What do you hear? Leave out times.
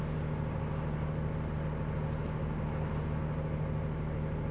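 Diesel engine of a DAF SB120 Wright Cadet single-deck bus idling steadily while the bus stands still, heard from inside the passenger saloon as an even low drone.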